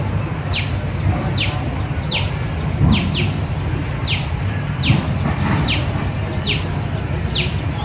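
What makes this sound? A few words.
bird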